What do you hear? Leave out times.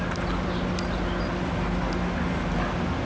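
Steady mechanical hum with a low drone under a wash of outdoor background noise, and a few faint clicks.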